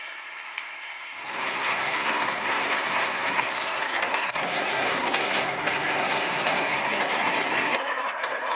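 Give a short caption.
A steady hiss with a few faint clicks.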